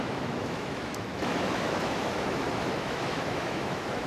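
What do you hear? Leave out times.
Waves washing and breaking against boulders at the water's edge, a steady rushing wash mixed with wind buffeting the microphone.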